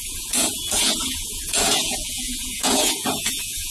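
A steel ladle knocks three times, about a second apart, against an aluminium kadai as bondas are turned in hot oil. A faint, steady sizzle of frying runs underneath.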